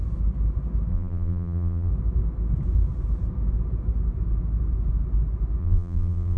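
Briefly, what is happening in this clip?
Steady low rumble of road and engine noise inside the cabin of a Renault Clio 4 with the 1.5-litre dCi 90 diesel, driving at a steady speed.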